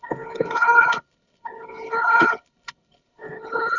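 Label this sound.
animal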